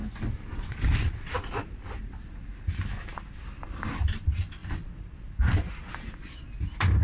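Scattered soft knocks, rustles and shuffles of someone moving about a small boat cabin while handling the camera, with two louder low thumps, one past the middle and one near the end.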